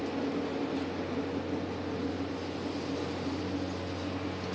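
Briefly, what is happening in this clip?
Steady mechanical hum from a machine running close by, a low drone with several steady tones above it that holds unchanged.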